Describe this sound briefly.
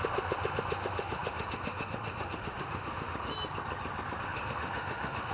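Single-cylinder diesel engine of a two-wheel walking tractor chugging under load as it drags a heavily loaded trailer up a muddy slope.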